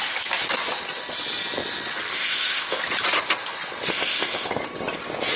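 Deck noise on an open fishing boat: wind and water hiss that comes and goes in patches, with scattered clicks and knocks from fishing rods and reels.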